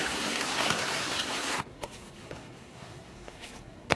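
Jacuzzi jets churning the water, a steady rushing hiss that cuts off suddenly about two seconds in. Faint room tone follows, with a few small clicks.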